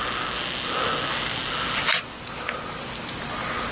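A single sharp click about halfway through, followed by a few faint ticks, over a quiet outdoor background.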